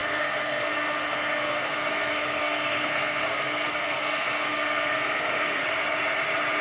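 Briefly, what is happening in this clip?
CNC router spindle running at high speed with a steady whine while its small bit carves a 3D relief pattern into a wood panel.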